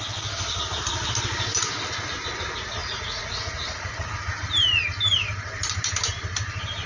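A caged white-rumped shama gives two quick whistles sliding down in pitch about four and a half seconds in, followed by a brief dry crackle. Behind it runs a steady low hum, like a small engine idling nearby.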